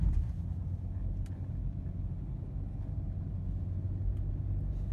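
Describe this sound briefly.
Inside the cabin of a 2006 Chrysler 300 driving slowly: a steady low rumble from its 3.5-litre V6 and the tyres, with a few short clicks.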